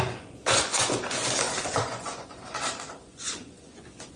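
Paper and cardboard rustling in a few short, irregular bursts as instruction sheets are laid down and the contents of a cardboard kit box are handled.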